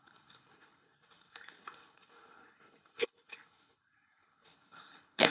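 Light clicks and taps of hard plastic parts being handled, then one sharp knock with a short ring near the end as an object is set down hard.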